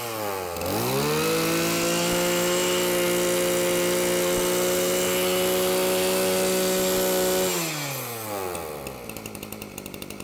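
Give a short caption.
Two-stroke engine of a Kioritz (Echo) 26 brush cutter, 34 mm bore, revved hard and let back to idle.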